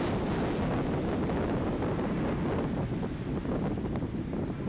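Strong wind buffeting the camera's microphone: a loud, steady rumbling noise.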